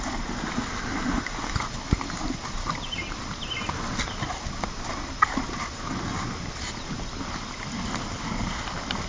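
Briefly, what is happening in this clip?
Steers moving and feeding on grass close to the microphone: scattered soft knocks and clicks over a steady hiss.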